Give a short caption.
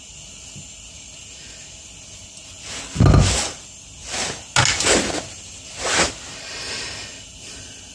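Handling sounds of small metal lantern parts on a workbench.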